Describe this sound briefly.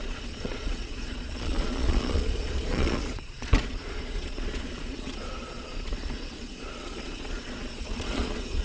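Niner Jet 9 RDO mountain bike rolling fast over a sandy dirt singletrack: steady tyre and rolling noise.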